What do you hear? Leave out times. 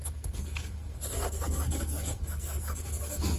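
Pilot Custom 823 fountain pen with a broad nib writing on Endless Regalia paper: faint, irregular scratching of the nib across the page, stroke by stroke.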